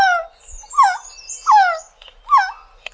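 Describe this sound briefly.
Resplendent quetzal singing.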